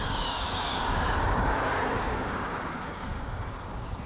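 Arrma Limitless 8S electric RC speed-run car driving back at easy throttle, a faint falling whine from its motor over a steady rushing noise.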